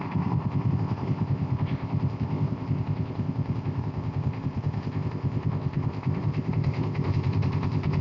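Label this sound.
motorcycle engine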